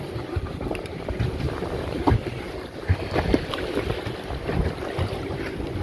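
Water sloshing and splashing against a pedal boat, with irregular small knocks and wind buffeting the phone's microphone.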